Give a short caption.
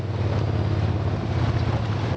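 Mud motor engines on jon boats running steadily through shallow mud.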